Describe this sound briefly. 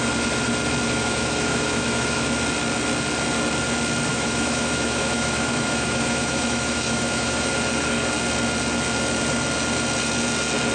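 TIG welder and its cooler running with a steady hum while an AC TIG arc welds aluminium, hissing over the hum.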